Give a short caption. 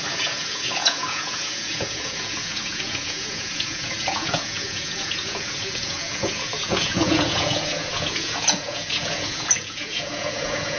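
Kitchen faucet running steadily, its stream splashing onto a wet capuchin monkey and into a stainless steel sink. A few brief sharp sounds stand out over the steady water.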